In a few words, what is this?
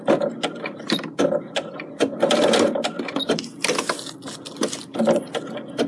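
sewing machine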